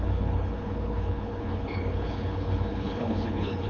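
Steady low room rumble with a faint constant hum, and faint scattered higher sounds in the second half.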